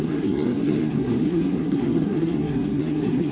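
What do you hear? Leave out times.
Commercial gas wok burner running at high flame under a wok of water: a loud, steady, low rush with no break.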